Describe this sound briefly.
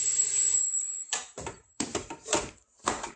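Rotary dial of an AT&T 554 wall phone spinning back after the last digits are dialed.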